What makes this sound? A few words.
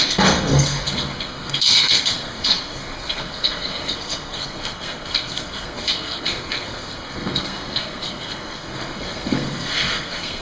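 caving gear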